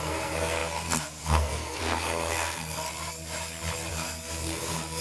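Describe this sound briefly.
Agile 5.5 radio-controlled helicopter flying aerobatics: its rotor and drivetrain make a steady buzz whose pitch rises and falls with the manoeuvres.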